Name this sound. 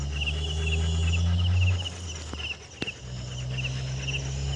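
cricket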